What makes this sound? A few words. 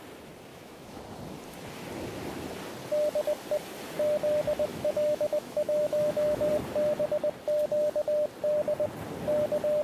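Morse code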